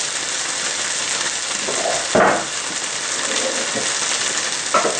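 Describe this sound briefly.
Oil sizzling steadily in a non-stick frying pan as a sauce and spice mixture fries, with a wooden spatula stirring and scraping.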